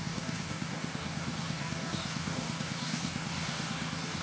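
A small engine running steadily at idle, a fast, even chugging.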